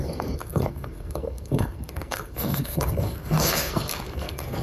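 A pug chewing a piece of banana: faint, irregular clicks and smacks of its jaws, with a louder run of them about three and a half seconds in.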